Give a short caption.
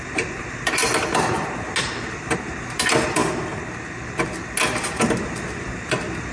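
Ratchet wrench clicking, with metal-on-metal clinks, in short irregular groups as cable lugs are tightened onto a lithium golf cart battery's terminal posts.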